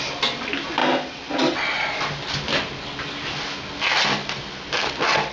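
Hands turning and handling a freshly baked bread-machine loaf on a cutting board: a series of short knocks and scrapes, the loudest in the second half.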